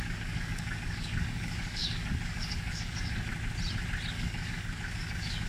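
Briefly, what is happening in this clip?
Steady low hum of an engine idling, with small birds chirping in short calls again and again.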